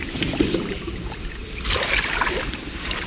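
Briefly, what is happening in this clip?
Water splashing and swirling at the surface as a hooked herabuna (Japanese crucian carp) is played close to the bank, with scattered sharp knocks.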